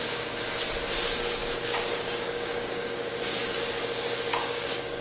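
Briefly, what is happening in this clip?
A steady hiss with a low, even hum under it and a few faint clicks.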